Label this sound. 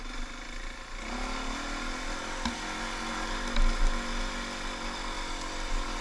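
dirt bike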